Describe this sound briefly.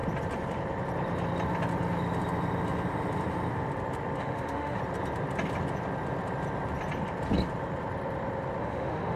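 Detroit Diesel Series 60 diesel engine of a 2002 MCI D4000 coach, heard from the back of the bus while driving. The engine note rises and shifts as it pulls.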